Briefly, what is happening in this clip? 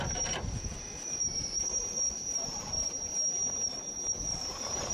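Radio-controlled rock crawler's electric motor and gears whining at one high, steady pitch as it crawls over rock.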